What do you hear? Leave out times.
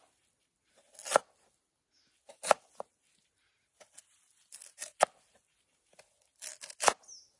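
Kitchen knife slicing a raw sweet potato on a plastic cutting board.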